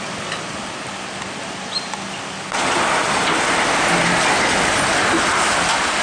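Diesel container trucks on a wet road. First a steady engine hum from a turning tractor-trailer; then, about three seconds in, the sound jumps to a louder, even hiss of wet-road and rain noise as an Isuzu Giga tractor unit rolls past.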